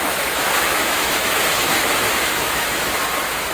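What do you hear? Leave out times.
Steady rushing noise, with a few sharp clicks as the ignition lock cylinder is pushed into its housing on the steering column.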